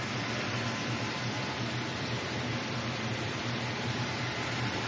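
Compact rice milling machine running steadily while milling rice, a constant mechanical whir with a low hum underneath.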